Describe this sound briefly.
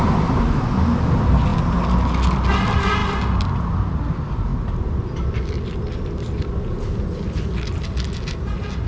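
Street traffic: a steady low rumble.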